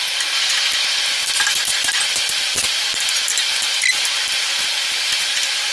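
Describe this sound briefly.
Light metallic clicks and taps from small steel parts and a hand tool as a band saw's blade guide is unbolted and a bearing blade guide assembly is fitted onto its mount.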